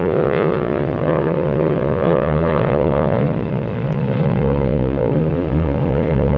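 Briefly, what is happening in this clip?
A formation of North American T-6/SNJ Texans flying past, their Pratt & Whitney R-1340 Wasp radial engines and propellers making a steady drone.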